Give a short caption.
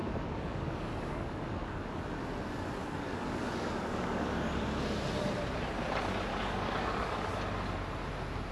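Car driving along a road: steady engine and tyre noise.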